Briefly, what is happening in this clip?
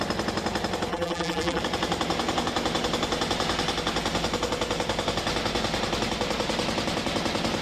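Hydraulic breaker on a Cat excavator hammering in rapid, continuous strokes.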